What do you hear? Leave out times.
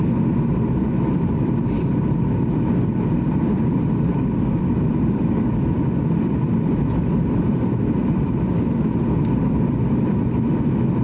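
Steady in-flight cabin noise of a Boeing 737-900ER: the deep, even rush of its CFM56-7B turbofans and airflow, with a steady whine riding above it.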